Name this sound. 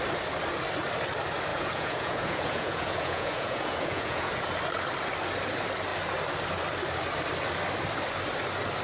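stream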